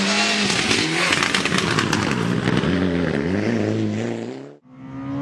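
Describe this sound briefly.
Rally car engines at full throttle, revving high and dropping back again and again through gear changes and lifts.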